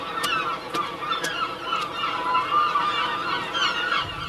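A colony of large gulls calling, many cries overlapping one another.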